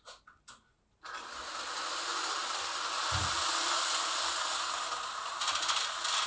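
HO-scale slot car running on the track under a hand controller: a steady mechanical whir of small motor and gears that starts suddenly about a second in, after a few light clicks, with one low thump partway through.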